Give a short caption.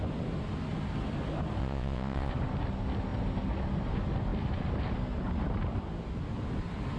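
Jet boat under way at speed: its engine running steadily, with water rushing from the jet wake and wind buffeting the microphone.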